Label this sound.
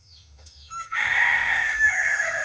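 rooster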